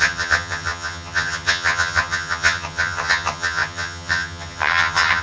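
Deck of tarot cards shuffled by hand: an irregular run of quick small clicks and flicks as the cards slap together, with a slightly denser flurry near the end.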